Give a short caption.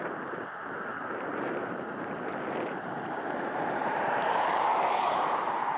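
Jet engines of a DC-10 air tanker on landing approach.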